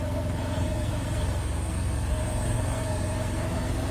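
Steady engine and road rumble of a vehicle driving along, heard from on board, with a constant hum over it.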